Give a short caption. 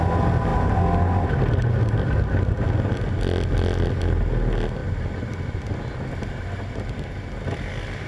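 ATV engine running close to the microphone, revving up and easing off as it rides.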